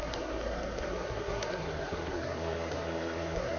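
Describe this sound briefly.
Steady mechanical hum of a running motor, holding a constant pitch.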